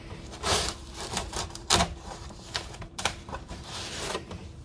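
Putty knife working between a fridge door's plastic liner and its glued-in seal, breaking the adhesive: irregular scraping with sharp plastic clicks, the loudest about two seconds in and again about a second later.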